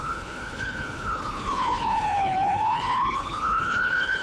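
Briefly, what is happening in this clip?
Emergency vehicle siren on a slow wail.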